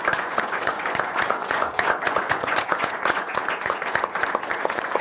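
An audience applauding: many people clapping together, a dense, steady clatter of claps.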